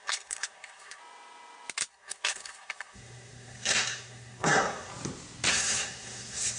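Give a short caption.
Light, sharp clicks and knocks of wooden hand-plane parts and a glue brush being handled during a glue-up, over a faint steady whine.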